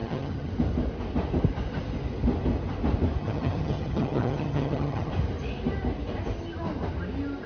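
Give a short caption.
JR East 209 series 1000-subseries electric train accelerating out of the station.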